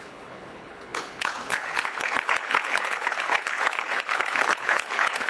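Audience applauding. It starts about a second in after a short lull and quickly fills out into steady clapping.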